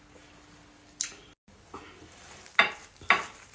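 A few short rustles and knocks as a piece of pounded yam is pulled off a plastic-wrapped lump. The two loudest come half a second apart in the second half.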